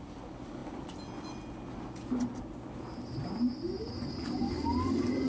Soundscapes > Urban
final tram 26
Tram Sound captured on iphone 15 Pro.
finland, hervanta